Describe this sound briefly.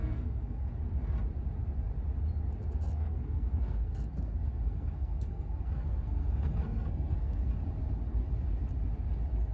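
Amtrak passenger train running along the track, heard from inside the coach: a loud, steady low rumble of wheels on the rails.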